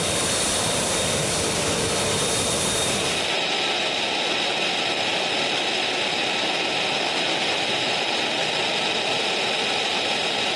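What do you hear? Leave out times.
F-35 jet engine (Pratt & Whitney F135 turbofan) running on the ground: a steady rushing noise with high-pitched whine tones.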